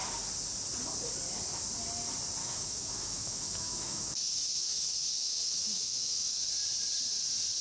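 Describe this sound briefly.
Cicadas singing in a steady, high-pitched summer drone, with faint scattered knocks and distant murmur underneath.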